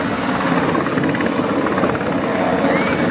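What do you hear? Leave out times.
Sikorsky S-92 search-and-rescue helicopter in flight: steady rotor and turbine noise with a low hum underneath.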